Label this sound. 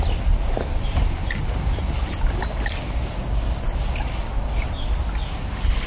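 bird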